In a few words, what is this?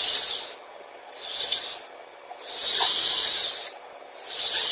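hiss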